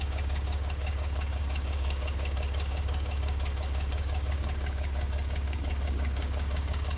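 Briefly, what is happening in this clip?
1960s GMC dump truck's 401 V6 gasoline engine idling steadily, kept running on gasoline poured by hand from a bottle straight into the carburetor.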